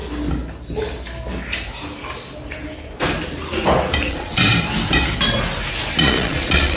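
Hands mixing rice and curry on stainless steel plates, soft eating sounds broken by scattered sharp metallic clinks against the plates, the loudest about four and a half and six seconds in.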